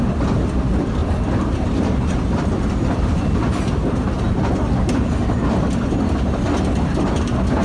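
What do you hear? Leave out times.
Tube station escalator running.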